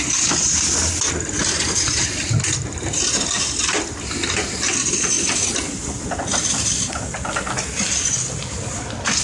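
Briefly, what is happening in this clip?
5-inch gauge miniature train rolling along its steel track, a steady low rumble from the wheels with many irregular clicks and clacks.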